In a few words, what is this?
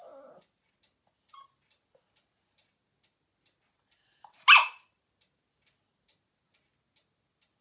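dog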